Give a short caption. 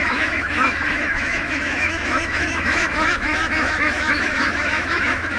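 A flock of domestic ducks, Pekins among them, quacking and calling over one another in a continuous chatter.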